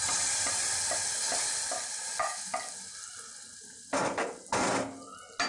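Hot oil tempering of whole spices (fennel, star anise, kalpasi, bay leaf, cardamom, cloves, cinnamon) poured into a pot of chicken curry, sizzling loudly at first and dying away over a few seconds. Near the end come two short loud clatters of the metal ladle against the pan.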